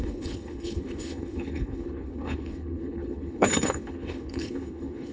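Hand work on a car with metal tools: a run of short scraping strokes, two to three a second, over a steady low hum. About two-thirds of the way through comes one sharp metallic clank that rings briefly.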